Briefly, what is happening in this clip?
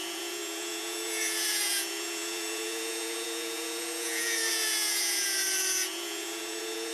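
Cordless drill running steadily, spinning a rivet gun nose in its chuck, alongside a Dremel rotary tool whose whine rises and falls. About seven short hissing bursts come as the quarter-inch carbide burr cuts a domed radius into the spinning nose.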